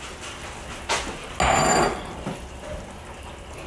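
A single sharp metallic clank of cookware about one and a half seconds in, ringing briefly, with a lighter knock just before it. Under it, a low steady hiss from a pot of water boiling on the stove.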